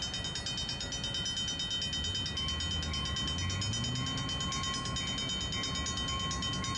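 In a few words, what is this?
crossing bell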